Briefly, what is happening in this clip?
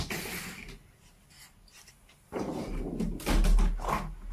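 Clicks and knocks of a room window being opened.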